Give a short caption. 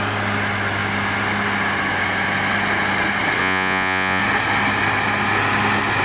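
CAT D6R XL bulldozer's diesel engine running steadily under load as it pushes earth.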